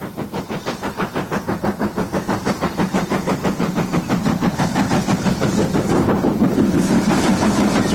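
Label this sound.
steam locomotive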